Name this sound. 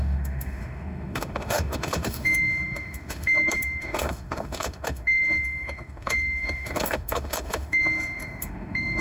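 car engine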